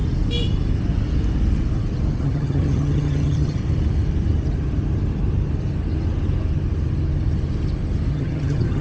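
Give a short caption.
Outdoor road traffic: a steady low rumble of passing vehicles.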